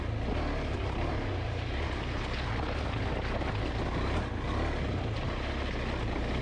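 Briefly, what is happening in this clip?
KTM 390 Adventure's single-cylinder engine running at steady low revs on a rocky gravel trail, mixed with the rumble of the tyres on loose stones.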